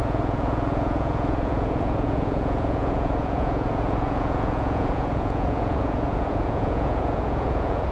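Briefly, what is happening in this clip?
Motorcycle cruising at a steady speed: the engine runs evenly under a constant rush of wind and road noise, with a faint steady hum and no changes in pace.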